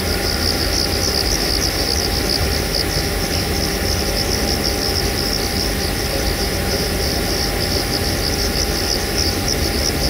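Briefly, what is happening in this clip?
Crickets chirring in a steady, fast-pulsing high trill, with a faint low rumble underneath.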